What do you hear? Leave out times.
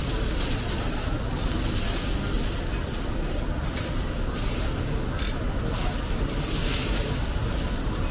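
Lamb chop sizzling on a hot steel teppanyaki griddle as it is cut into pieces, a steady frying hiss that swells and eases, with a few light clicks of the knife and fork against the steel.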